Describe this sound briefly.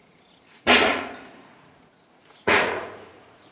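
Homemade bird scarer: a hanging scrap metal piece, pulled on a long string, banging against an aluminum drum.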